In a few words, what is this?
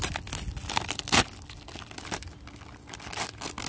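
plastic bag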